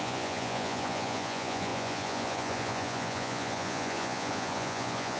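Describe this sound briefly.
Mountain river flowing fast and steadily, with an even, continuous rush of water.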